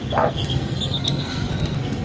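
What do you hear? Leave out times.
Young chicks peeping in short high chirps under and around a brooding hen, over a steady low background rumble.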